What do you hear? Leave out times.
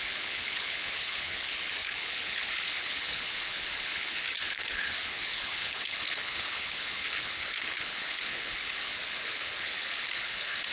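Steady hiss of rain and falling water, with scattered sharp ticks and taps on top of it. The ticks come at uneven intervals and are the loudest sounds.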